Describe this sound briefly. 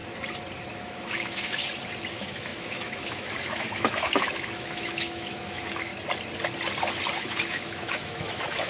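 Water trickling and sloshing in a plastic tub holding a husky, over a faint steady hum.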